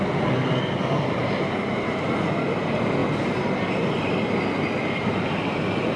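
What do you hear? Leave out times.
Steady, even background din of a busy exhibition hall, with a faint steady high whine running through it.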